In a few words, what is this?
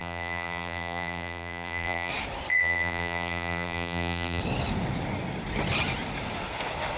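RC car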